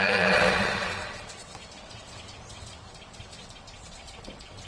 Bratislavská zoologická záhrada, Bratislava-Karlova Ves, Slowakei - Dinosaurus Park in Bratislava zoo
They are alive! In the Bratislava zoo, a set up of about 25 different dinosaurus ... they wave tails, blink eyes, breathe and above all, they make most interesting noises. Did the sound engineer dream badly because his wife snores (or vice versa), the heating wasn't repaired, the loo's blocked? I was impressed :) Recorded with a Zoom H4n
13 October, ~15:00